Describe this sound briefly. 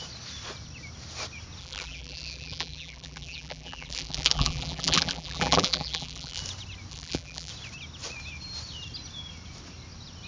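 Outdoor golf-course ambience of many small high chirps from birds or insects over a faint low hum.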